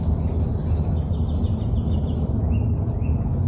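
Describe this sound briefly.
Songbirds calling over a steady low rumble of breeze.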